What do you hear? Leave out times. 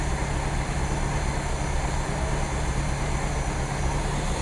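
GM 5.7-litre small-block V8 marine engine running while fogging oil is sprayed into its carburetor.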